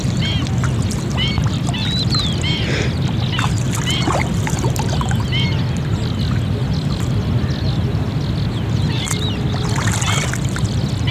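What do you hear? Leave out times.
Splashing footsteps of a person wading through shallow water.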